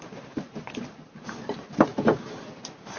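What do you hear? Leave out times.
Eating rice by hand from a stainless steel plate: fingers mixing and scooping the rice, with scattered clinks and scrapes against the steel.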